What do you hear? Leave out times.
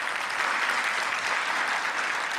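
Audience applauding.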